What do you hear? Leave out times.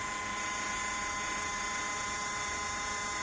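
Small CNC router's spindle motor running at speed with a steady whine of several tones while its bit carves a white foam block.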